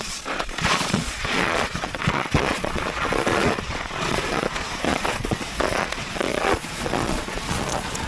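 Steps crunching and scraping over frozen, wind-packed snow crust, with hunting skis sliding and crackling at each stride.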